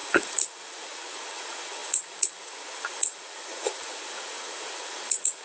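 Computer mouse clicks: several short, sharp clicks, some in quick pairs, over a faint steady hiss, with a brief rustle near the end.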